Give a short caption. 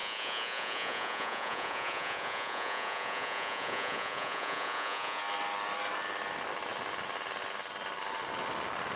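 A group of small two-stroke mopeds riding together, a steady buzz of many little engines, with the pitch sweeping up and down a few times as individual mopeds pass close.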